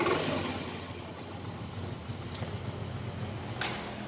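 Yamaha Mio Z scooter's 125 cc Blue Core engine: a loud burst right at the start, then running unevenly at low revs. This is the sputtering, won't-idle fault under diagnosis, the engine stumbling when throttled.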